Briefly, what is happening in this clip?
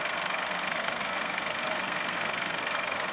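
Double 8 film projector running: a steady mechanical whirr with a faint high whine, unchanging throughout.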